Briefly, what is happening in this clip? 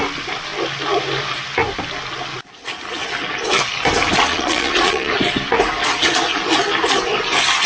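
Garlic, ginger, oyster sauce and dried chillies sizzling in a hot wok, with a spatula scraping and knocking against the pan as they are stirred.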